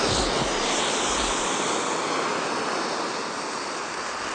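Two small clay flower-pot fireworks (ground fountains) hissing steadily as they spray sparks.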